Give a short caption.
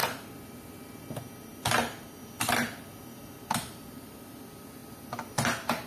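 IBM Model M keyboard's buckling-spring keys struck one at a time: about nine loud, sharp clacks at irregular intervals, some in quick pairs.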